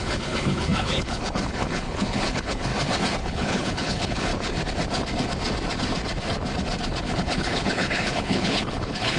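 Indian Railways general-class passenger coach running at speed, heard at its open doorway: a steady loud noise of wheels on the rails with a fast, dense rattle of clicks.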